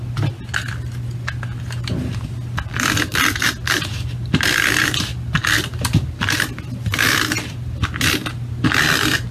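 Tape runner laying adhesive on a cardstock panel: a run of short raspy strokes, several a second, starting about two and a half seconds in, with paper rustling between them.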